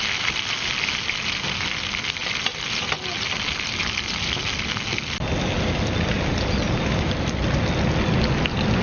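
Bakwan batter sizzling and crackling as it fries in hot oil. About five seconds in, the sound changes abruptly and a steady low rumble comes in under the sizzle.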